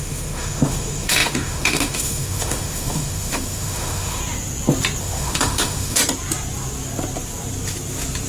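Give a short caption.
Scattered metal clicks and taps of a T-handle socket wrench working the valve cover bolts of a small four-stroke generator engine as they are tightened.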